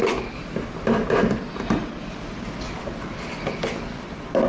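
A few short, sharp knocks and taps of a plastic container being handled against a stand mixer's steel bowl as flour is tipped and scooped in. The mixer is not running.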